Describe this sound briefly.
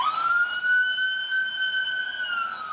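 Police car siren wailing.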